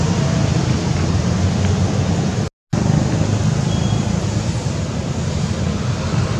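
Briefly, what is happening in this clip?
Steady low background rumble.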